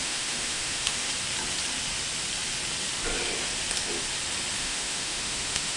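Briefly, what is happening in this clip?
Shrimp and sliced meat sizzling on an electric griddle: a steady frying hiss, with a few faint clicks.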